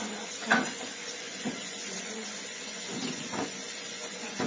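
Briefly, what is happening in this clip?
Domestic cat chewing a piece of raw chicken fillet: irregular wet smacks and clicks of its jaws, two of them louder, over a steady hiss.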